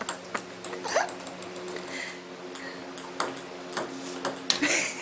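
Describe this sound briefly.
Table tennis rally.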